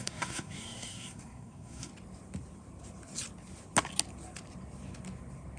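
Pokémon trading cards being flipped through by hand: soft flicks and slides of card on card, with a couple of sharper clicks about three and a half seconds in.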